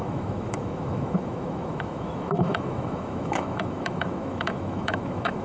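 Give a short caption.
Spinning fishing reel clicking.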